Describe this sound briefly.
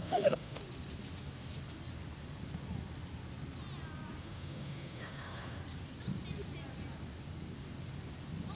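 A steady chorus of night insects, crickets' continuous high-pitched trill held without a break, over a faint low hum.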